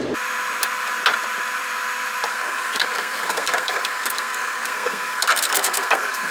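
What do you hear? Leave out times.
Metallic clicks and rattles of hands fitting the brake cable end into the under-dash parking brake handle of a 1963 Chevy C10.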